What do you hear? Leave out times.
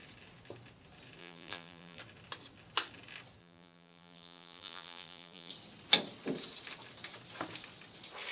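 Kitchen handling noises as hands press and work a cake layer inside a stainless-steel cake ring, with scattered sharp clicks and knocks against the metal and soft rubbing and scraping sounds in between.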